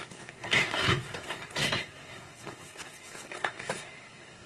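Cardboard and plastic toy packaging being handled: scattered rustles and light clicks, busiest in the first two seconds and sparser after.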